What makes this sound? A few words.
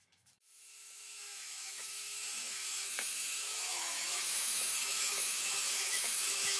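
angle grinder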